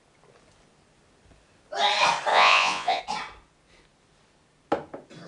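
A person coughing: a run of several loud coughs about one and a half seconds in, then a sharp single cough near the end.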